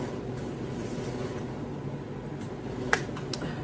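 Safety seal on a perfume box being broken: one sharp snap about three seconds in, followed by a few faint ticks.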